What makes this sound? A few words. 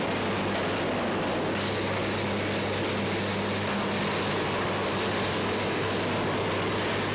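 arc furnace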